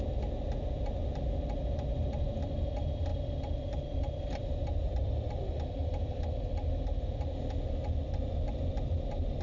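A car engine running steadily, heard from inside the cabin as a low rumble with a constant hum. Faint regular ticks come about three times a second.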